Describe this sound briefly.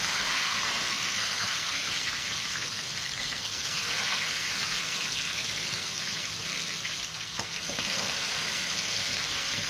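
Mumbar (rice-stuffed intestine) frying in hot oil in a pan.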